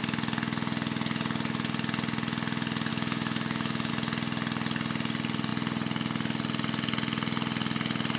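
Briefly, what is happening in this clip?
Diesel engine driving an irrigation water pump, running steadily at constant speed.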